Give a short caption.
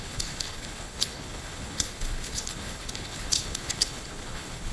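Computer keyboard keys clicking in scattered, irregular taps as a file name is typed, over a faint low background hum.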